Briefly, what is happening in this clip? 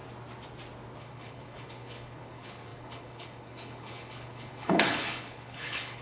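Hands working a glue-up of a carved wooden panel: light rubbing and small taps over a steady low hum.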